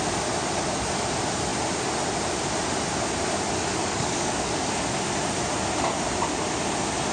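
Strongly flowing water of the Düden River rushing down its cascade over rocks: a loud, steady, unbroken rush.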